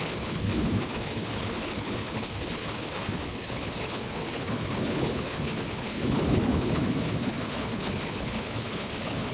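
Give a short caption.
Heavy monsoon rain falling steadily in a thunderstorm, with a few sharp ticks of drops.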